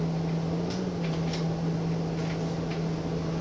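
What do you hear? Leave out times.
Gillig Phantom transit bus's diesel engine and drivetrain heard from the driver's seat.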